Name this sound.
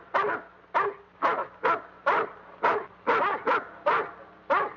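dog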